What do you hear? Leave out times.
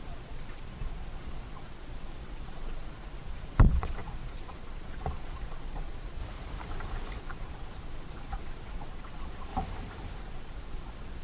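Kayak paddling: water dripping and splashing off the paddle in small scattered drops over a steady hiss.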